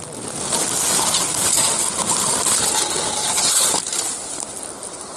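Dry grass and fallen leaves rustling and crackling as a hand works through them at a mushroom, with one sharp snap about three and a half seconds in; the rustling dies down near the end.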